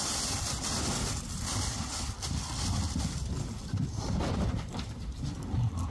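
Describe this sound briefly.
Open fire crackling in a burn barrel as cloth and wood burn, a steady haze of small irregular snaps and pops.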